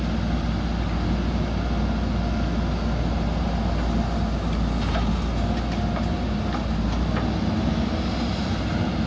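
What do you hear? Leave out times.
JCB 3DX backhoe loader's diesel engine running steadily under load while the backhoe digs soil and dumps it into a truck, with a few sharp knocks from the bucket and soil.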